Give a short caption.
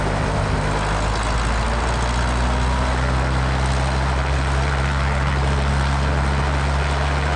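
Robinson R22 helicopter's air-cooled four-cylinder piston engine idling steadily after start-up, with the main rotor turning slowly.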